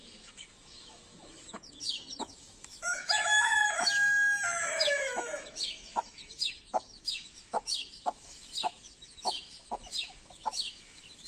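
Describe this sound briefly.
Chicks peeping over and over in short, high, thin notes, with a hen clucking among them.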